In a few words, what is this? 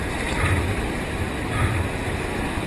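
kayak paddle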